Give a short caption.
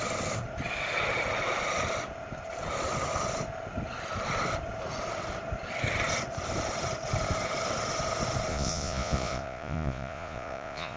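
Chisel cutting a spinning wood blank on a wood lathe: a continuous scraping hiss broken by many short gaps as the tool comes off the wood, over the lathe motor's steady hum.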